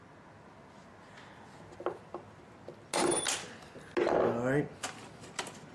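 Steel MIG pliers snip through a brass pin with a sharp, ringing metallic snap about three seconds in. About a second later the pliers clatter down onto a wooden workbench, with a few lighter clicks of metal on wood around them.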